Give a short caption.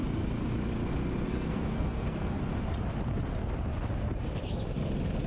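Racing go-kart engine running hard at speed, its pitch drifting up and down with the throttle, under a steady rush of noise.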